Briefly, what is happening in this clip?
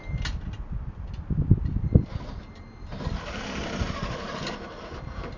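Small motors and gearing of a radio-controlled Tonka Cranemaster cable crane running as it crawls on its tracks.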